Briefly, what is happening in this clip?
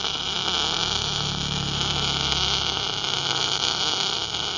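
MIG welding arc from an NBC-288 multifunction welder laying one continuous bead on flat plate, a steady, unbroken sizzling noise with no pauses.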